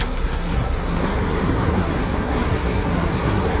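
Semi-truck's diesel engine running at low speed while the rig backs slowly, heard from inside the cab as a steady low rumble. A few faint clicks sound in the first half second.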